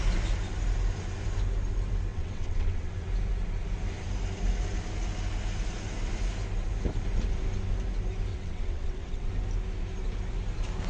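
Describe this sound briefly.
Heavy goods truck on the move: steady diesel engine and road noise, strong in the low rumble.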